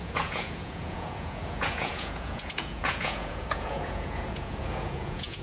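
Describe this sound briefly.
Hand socket ratchet clicking in irregular strokes as it turns a bolt in a quad's frame.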